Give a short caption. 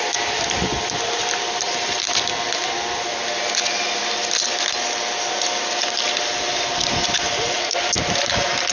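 Pencil scratching marking lines onto plywood along a steel square, with many short scratchy strokes and sharp clicks as the square is set down and shifted, over a faint steady hum.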